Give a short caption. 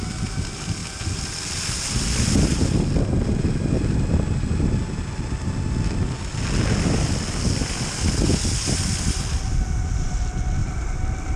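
Electric mountainboard's belt-driven brushless motors whining, the pitch gliding slowly upward as the board gathers speed.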